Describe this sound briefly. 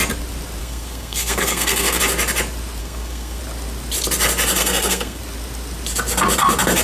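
Charcoal pencil scratching on drawing paper in quick back-and-forth hatching strokes, in three runs, the last one longest and loudest. There are a few soft knocks in between.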